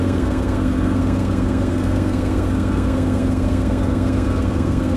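Enstrom helicopter in flight: the steady drone of its engine and rotors, an even hum that holds one pitch throughout.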